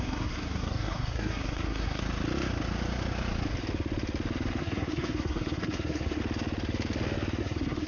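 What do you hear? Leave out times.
Husqvarna dirt bike engine running under throttle as it is ridden along a trail, its pitch rising and falling with the revs.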